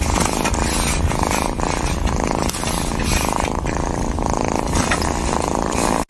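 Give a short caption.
A cat purring steadily and loudly as it rubs its cheek against a bristle self-grooming brush.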